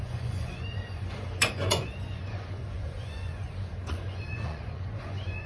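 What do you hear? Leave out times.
A cat mewing repeatedly.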